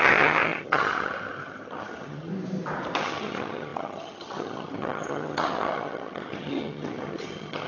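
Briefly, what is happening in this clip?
A table tennis rally: the ball clicking sharply off bats and table in an irregular back-and-forth, with voices in the hall.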